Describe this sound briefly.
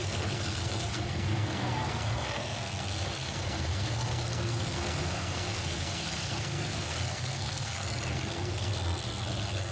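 Engines of many demolition derby pickup trucks, SUVs and vans running and revving together as they push and ram each other, a loud steady mass of engine noise.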